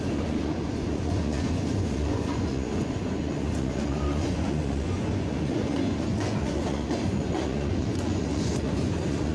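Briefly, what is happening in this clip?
A moving train heard from inside the carriage: a steady rumble of wheels on the track with frequent clicks as they cross rail joints, a few of them louder.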